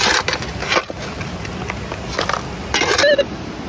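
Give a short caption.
Small steel shovel scraping and digging into gravel and soil against bedrock, with dirt tipped into a plastic gold pan.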